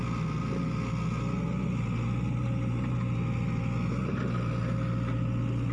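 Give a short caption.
Sany SY55C mini excavator's diesel engine running steadily at working speed, a constant low hum, with faint clicks now and then as the machine digs.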